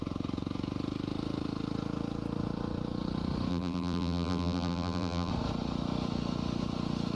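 2010 Yamaha WR250R's single-cylinder four-stroke engine running steadily while the dual-sport bike cruises under way.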